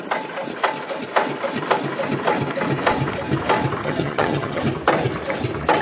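A machine running with a low rumble and a sharp, regular clack about twice a second; the clacks come slightly further apart as it goes on.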